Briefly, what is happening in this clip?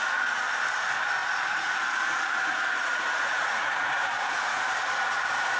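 Märklin HO model trains running on metal track: a steady whirring of small electric motors and rolling wheels, with no change in level.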